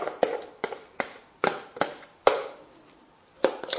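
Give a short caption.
Whipped cream being scraped and tapped out of a plastic measuring jug into a stainless steel mixer bowl.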